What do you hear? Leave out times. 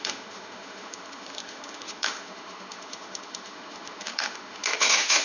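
Metal tools, sockets and bolts clicking and clinking against the engine and bracket as the engine mount bolts are undone, in scattered single knocks.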